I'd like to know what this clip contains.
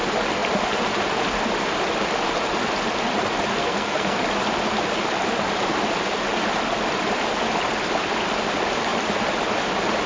Soundscapes > Nature
riverbank river flow
I recorded this sound by a riverside in France, in the early evening of a summer’s day. The microphone is ZOOM H6.
flow, river, water